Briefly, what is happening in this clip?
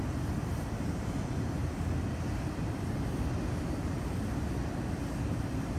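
A blast furnace tap hole being opened by machine, flame and sparks spraying from the hole, makes a loud, steady roar with a deep rumble and no clear pitch or rhythm.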